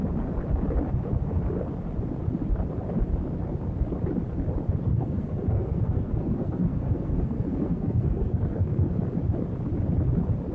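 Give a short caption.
Strong, gusty wind of a desert sandstorm buffeting the phone's microphone: a steady low rush that swells and eases without letting up.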